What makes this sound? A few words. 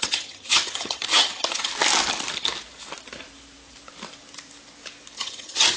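card wrapper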